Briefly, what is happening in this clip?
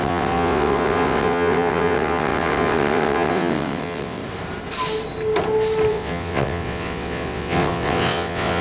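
McNeilus front-load garbage truck with a Curotto Can automated cart arm. Its hydraulics whine steadily while the arm tips a cart.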